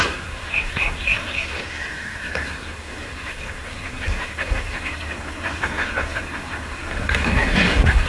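Brown shepherd-type dog panting, mouth open and tongue out, in quick short breaths. A bird chirps a quick run of about six high notes about half a second in, and the phone knocks and thuds near the end.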